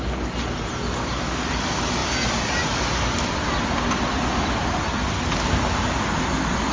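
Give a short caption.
Street traffic: cars and a city bus passing, a steady rumble of engines and tyres that slowly grows louder.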